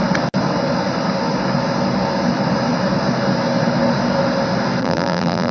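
Steady background hum and hiss with no speech, cutting out for an instant about half a second in.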